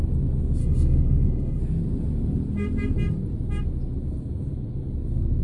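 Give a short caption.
Steady low rumble of engine and road noise heard from inside a moving vehicle in traffic, the engine note rising and falling.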